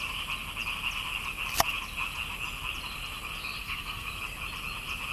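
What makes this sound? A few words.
frog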